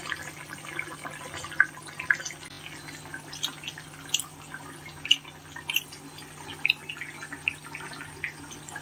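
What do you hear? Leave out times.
Thick matar paneer gravy boiling in a pan on a gas stove, with irregular pops of bursting bubbles over a steady low hum.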